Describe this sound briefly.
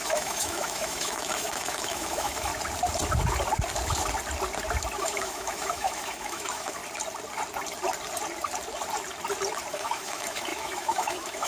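Small rocky forest stream running and rippling over stones.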